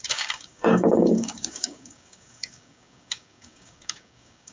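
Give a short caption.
Small clicks and light clatter of a 1:50 scale diecast excavator model and its clamshell attachment being handled and clipped onto the model's quick coupler.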